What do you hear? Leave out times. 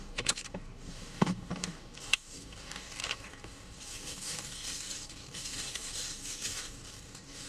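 Packaging rustling and crinkling as a camera lens is unwrapped from its wrap and box, with scattered sharp clicks and taps from handling the box and lens.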